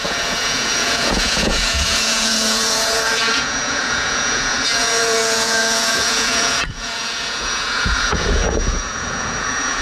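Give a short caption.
Triton plunge router running steadily, cutting a foam surfboard blank as it is guided along a profiling jig's rails. A few knocks break in along the way.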